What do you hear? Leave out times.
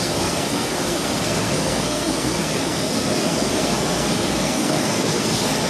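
Steady outdoor hiss with an indistinct murmur of people's voices.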